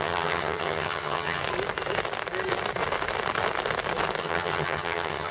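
Steady rain falling, an even hiss of many fine drop ticks close to the microphone, with faint distant voices now and then.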